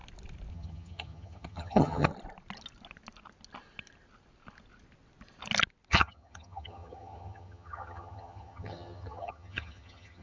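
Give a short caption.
Water sloshing and gurgling around a GoPro's waterproof housing as it moves under and at the surface.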